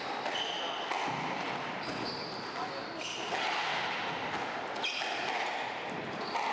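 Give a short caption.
Squash ball being struck and rebounding off the court walls, with sneakers squeaking on the wooden court floor, in a reverberant hall with a steady background of voices.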